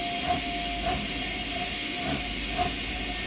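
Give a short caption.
Oil pump running with a steady hum and hiss while it fills a new spin-on oil filter with clean engine oil through a hose nozzle.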